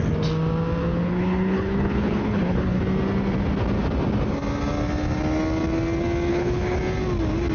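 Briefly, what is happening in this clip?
Motorcycle engine heard from the bike while riding.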